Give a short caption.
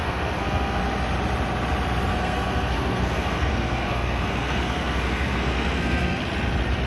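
Steady low engine rumble from vehicles on an airport apron.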